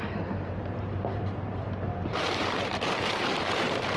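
Crinkling and rustling of plastic snack bags and wrap being handled in a dumpster, starting loudly a little over two seconds in after a quieter stretch with a faint steady hum.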